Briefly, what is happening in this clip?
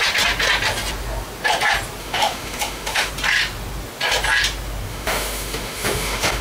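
Dry rubbing and rasping from hands working materials inside a speaker cabinet.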